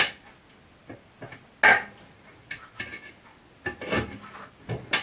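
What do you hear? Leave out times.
Irregular clicks, taps and clunks of tins and small objects handled on a tabletop while a varnish coating is being prepared, with a few louder knocks.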